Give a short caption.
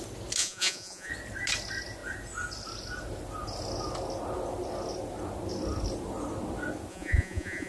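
Wild birds calling throughout, with repeated chirps and short runs of notes that fall slightly in pitch.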